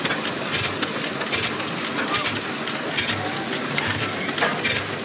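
Blackstone oil stationary engine running: a steady mechanical clatter with sharp clacks coming a few times a second and low thuds under them.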